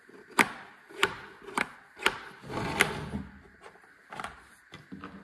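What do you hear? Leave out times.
Plastic housing of an electric bug zapper lamp being handled with cotton-gloved hands, its carry handle moved on the lid.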